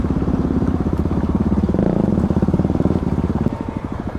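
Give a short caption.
Motorcycle engine running at low revs.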